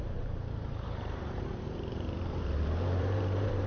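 A vehicle engine running, then speeding up about two and a half seconds in, its hum rising and getting louder.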